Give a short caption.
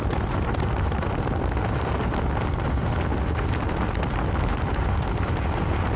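Wind rushing over the microphone of an electric scooter ridden at speed, a steady, unbroken noise heavy in the low end. A faint whine from the scooter's electric motor runs underneath.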